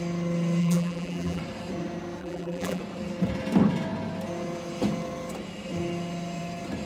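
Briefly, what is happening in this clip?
Hydraulic scrap-metal briquetting press running.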